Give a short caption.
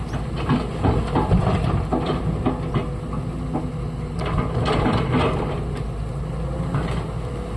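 A SANY crawler excavator's heavy diesel engine running steadily while its bucket digs into broken rock and drops loads into a dump truck's steel body, with several bursts of rock scraping and clattering.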